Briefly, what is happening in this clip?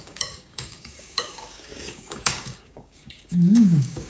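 Chopsticks, forks and spoons clinking and scraping against ceramic bowls as people eat noodle soup, with many short irregular clicks.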